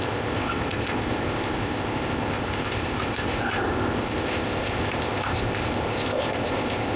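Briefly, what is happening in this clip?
Light, scattered clicks and ticks of metal being handled as a small bolt is threaded by hand into an ABS wheel-speed sensor on a rear axle housing.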